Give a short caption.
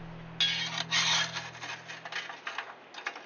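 Stainless steel draft door at the base of a Monolith kamado slid open and the metal ash pan drawn out, a run of metal scraping and rattling with clinks.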